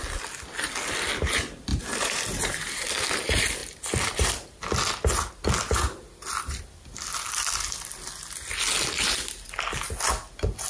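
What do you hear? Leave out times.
Hands kneading and folding glossy slime mixed with foam beads and glitter: irregular wet squishing and crackling as trapped air pops.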